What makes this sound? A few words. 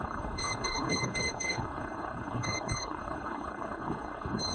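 voltage detector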